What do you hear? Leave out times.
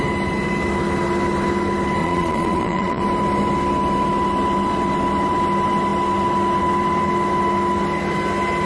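Steady drone of the aircraft carrying the camera: engine noise heard from on board, with several constant whining tones and no change in pitch.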